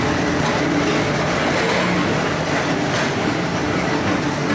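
Tomorrowland Transit Authority PeopleMover car running along its elevated track: a steady rolling rumble.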